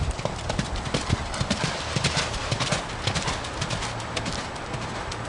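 A horse's hoofbeats at a canter on sandy arena footing, a quick run of dull thuds that is loudest midway and fades toward the end as the horse moves off. The horse is a 17-year-old dark bay Thoroughbred/Quarter Horse cross (Appendix) mare.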